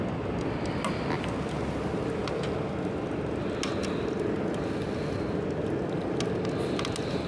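Wood crackling as it burns in the firebox of a Winnerwell Nomad View stainless-steel tent stove: scattered sharp pops, the loudest about a second in and a quick pair near the end, over a steady hiss.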